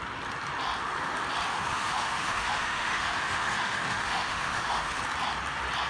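Model train running along its track, heard from a camera riding on one of its cars: a steady rolling rumble of wheels on rails that grows louder about half a second in, with faint clicks roughly once a second.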